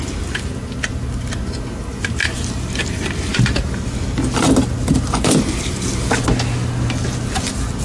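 Sharp plastic clicks and knocks as the shell of a Logitech MX Anywhere 3 mouse is separated and the opened mouse is handled, five or so about a second apart from about two and a half seconds in, over a steady low hum.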